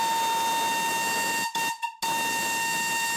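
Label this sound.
steam whistle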